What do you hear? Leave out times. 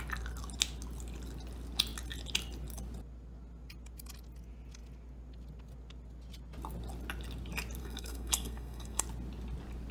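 Someone chewing songpyeon, the chewy Korean rice cake, close to the microphone: scattered soft, sticky mouth clicks over a faint steady low hum.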